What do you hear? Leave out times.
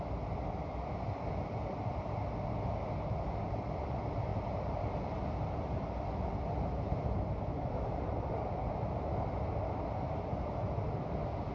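Kawasaki & CRRC Sifang CT251 metro train running at speed, heard inside the passenger car: a steady, even noise of wheels, track and traction equipment that holds a constant level throughout.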